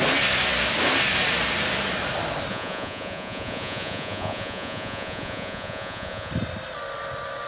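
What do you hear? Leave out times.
Electric motors and gearboxes of Huina 1593 RC excavators whining steadily as the arm, boom and bucket move, the pitch shifting as the motors change speed.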